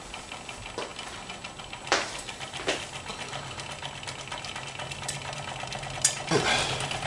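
Small copper-top Stirling engine running under the light load of a flat fan blade, its moving parts making a rapid mechanical ticking clatter with a few louder clicks. A low hum comes in about halfway through.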